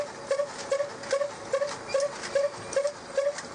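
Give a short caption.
Chaff cutter (fodder-cutting machine) running.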